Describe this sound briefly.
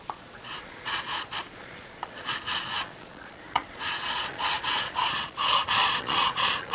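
Hand file rasping on the wooden riser of an atlatl, fine-tuning it so the dart lines up.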